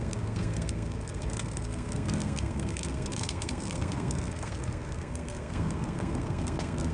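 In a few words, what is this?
campfire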